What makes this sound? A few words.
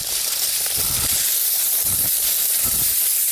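skis on snow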